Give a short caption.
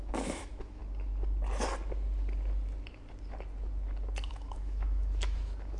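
Close-miked chewing of soft durian sticky rice and durian flesh: wet mouth sounds with many small clicks over a deep low rumble.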